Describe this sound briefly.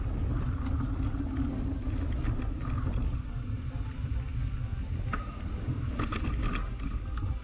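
Mountain bike riding over a dirt and rock trail, heard on a GoPro: a steady rumble of wind and tyres on the ground.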